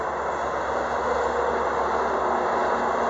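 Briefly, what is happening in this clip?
A Metra MP36PH-3S diesel locomotive passes close by, its engine running steadily over the rumble of wheels on the rails.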